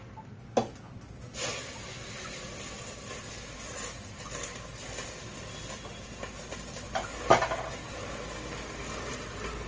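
Leaves being dropped and pressed into a steel pressure cooker: a low rustling, with two sharp knocks against the metal pot, about half a second in and a louder one about two-thirds of the way through.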